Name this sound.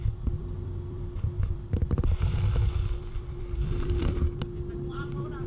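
wind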